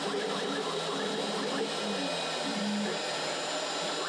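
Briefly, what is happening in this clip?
CNC wood router running, its spindle cutting into a foam block, with motor tones that shift in pitch as the axes move.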